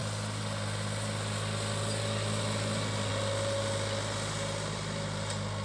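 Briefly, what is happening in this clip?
New Holland 480 tractor's three-cylinder diesel engine running steadily under load while pulling a cultivator.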